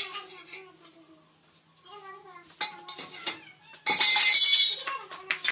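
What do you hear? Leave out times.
Lengths of square steel tubing clattering and clanking as they are dropped and laid on a concrete floor. There are several bouts.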